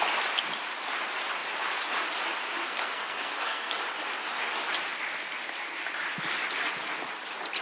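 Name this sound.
audience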